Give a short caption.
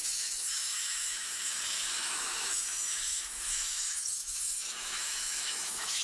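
Compressed-air blow gun blowing spilled oil off a transaxle casing.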